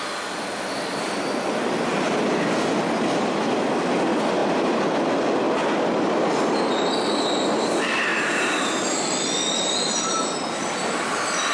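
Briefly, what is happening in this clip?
MBTA Orange Line subway train, 01200-series cars, pulling out of an underground station and running past. Its wheels rumble on the rails.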